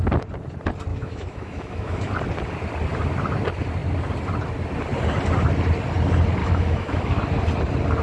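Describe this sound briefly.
Tokyo Monorail train running, heard from inside the car: a steady low rumble of the rubber-tyred car travelling along its guideway beam.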